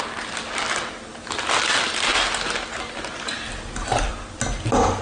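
Plastic bag of shredded coleslaw mix rustling as the cabbage is shaken out into a bowl, then a utensil stirring the slaw, with several sharp clicks against the bowl near the end.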